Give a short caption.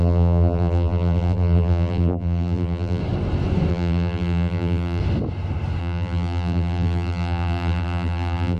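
Rocket salvo from a Tornado multiple rocket launcher: a loud continuous roar of rocket motors.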